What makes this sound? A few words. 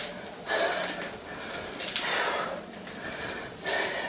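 breathing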